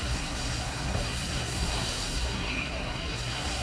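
Steady low background rumble, with a faint short high peep about two and a half seconds in.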